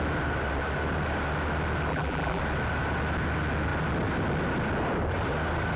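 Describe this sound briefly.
Quadcopter's electric motors and propellers, heard close up from its onboard camera: a loud, steady buzz with a constant high whine, over a rushing, fluctuating low rumble of air.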